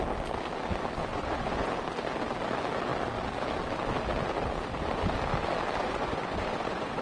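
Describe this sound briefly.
Steady rain falling and pattering on surfaces.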